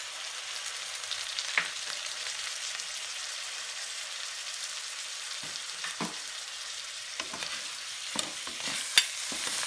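Corned beef and ground beef sizzling in hot oil in a metal wok, a steady hiss. From about five and a half seconds in, a spatula scrapes and knocks against the wok as the meat is stirred.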